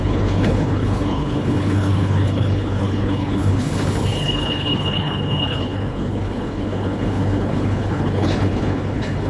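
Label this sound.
metro train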